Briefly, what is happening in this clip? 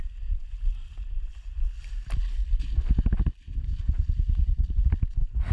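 Splashing through shallow floodwater: repeated sloshing steps that grow denser and louder.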